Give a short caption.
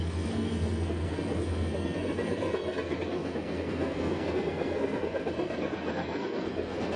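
Freight cars of a long mixed freight train rolling past, a steady rumble of steel wheels on rail with scattered wheel clicks.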